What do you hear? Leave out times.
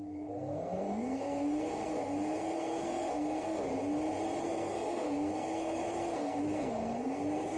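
1500-watt high-speed blender motor starting up and running loud on a thick frozen banana and blueberry mix with no water.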